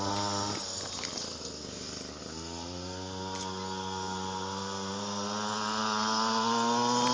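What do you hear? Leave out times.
Pocket bike engine running at a steady pitch.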